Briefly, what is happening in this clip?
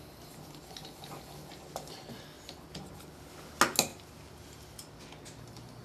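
Small metal clicks and clinks from fitting a crank handle onto a saw's keel assembly.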